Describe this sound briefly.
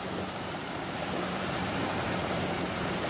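Kubota DC70 rice combine harvester running steadily under load while cutting and threshing rice. Its engine holds a steady low drone over an even wash of machine noise.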